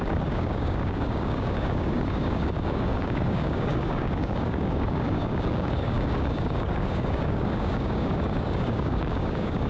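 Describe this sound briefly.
ÖBB class 4024 Talent electric multiple unit running steadily at about 140 km/h, heard from the driver's cab: an even rumble of wheels on the track and rushing air, with a faint steady high tone over it.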